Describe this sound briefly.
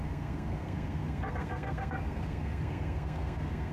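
Volvo FH 500 truck cruising on the motorway: the steady drone of its diesel engine and road noise.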